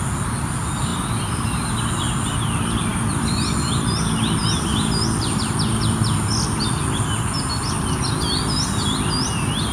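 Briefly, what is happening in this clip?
Outdoor ambience of birds chirping and calling over a steady low rumble and a constant thin high-pitched hiss.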